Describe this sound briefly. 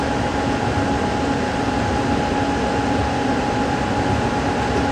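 Inside a moving passenger train carriage: the steady running noise of the train, with a constant hum.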